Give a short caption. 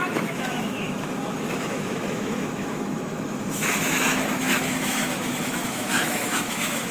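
Fire hose stream spraying onto a burning vehicle, a loud hiss of water and steam that comes in several long bursts with short pauses, over a steady engine hum.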